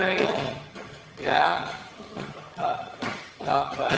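Short vocal exclamations, four brief bursts about a second apart, over dance steps on a wooden floor.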